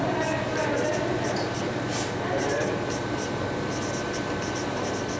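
Marker pen writing on a whiteboard: a run of faint, short strokes as a line of maths is written out.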